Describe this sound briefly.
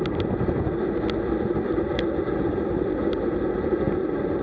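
Steady wind and road noise from a road bike riding along, buffeting the camera's microphone, with frequent small clicks throughout.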